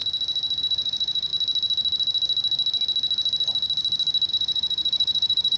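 A steady high-pitched whine that pulses quickly and evenly all through, with the tail of a spoken word at the very start.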